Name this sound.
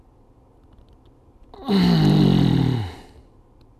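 human groan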